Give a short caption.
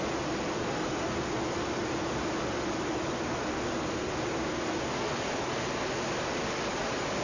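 Engine and airflow noise inside the cargo hold of a military transport aircraft in flight: an even, steady rush with a faint low hum in it.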